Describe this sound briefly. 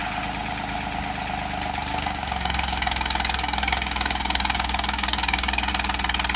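New Holland 3630 tractor's three-cylinder diesel engine running under load as the tractor works to climb out of a ditch, its note stepping up and down several times as the load and throttle change.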